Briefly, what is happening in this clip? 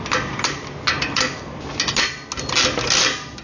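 Bicycle cassette sprockets and spacers clinking as they are slid one by one onto the rear hub's freehub body.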